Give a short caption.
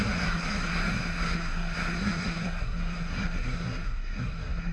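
A VW Tiguan driving, picked up by a camera suction-mounted on its hood: a steady rush of wind and road noise over a low hum.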